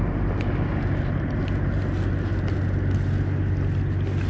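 A steady low engine hum with a few faint clicks over it.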